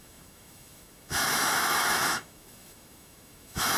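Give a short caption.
Hot air balloon's propane burner fired in four blasts of steady roaring hiss.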